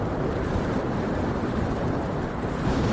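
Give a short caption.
Rushing wind and propeller noise from an RC plane in flight, picked up by the plane's onboard camera microphone. A loud steady rush that dulls for a while.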